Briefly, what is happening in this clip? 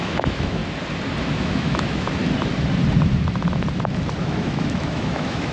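Steady rain during a thunderstorm.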